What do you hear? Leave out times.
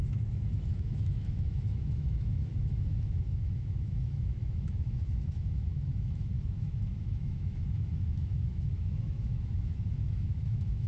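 Steady low rumble of engine and airflow noise inside the cabin of a Boeing 777 airliner on approach.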